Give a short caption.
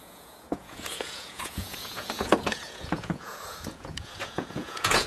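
A house door being opened and shut, with footsteps and scattered knocks from a handheld camera being moved about.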